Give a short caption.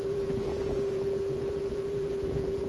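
Pontoon boat's motor running steadily underway, with wind buffeting the microphone and water rushing past the hull.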